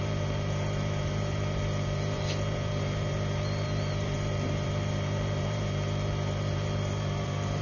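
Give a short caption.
Steady low electric hum of a saltwater aquarium's protein skimmer pump running.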